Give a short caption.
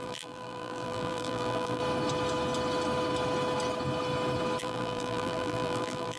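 Steady, even hum of a small electric motor at a fixed pitch, with scattered sharp clicks and knocks as a silicone tube and metal hose fitting are handled.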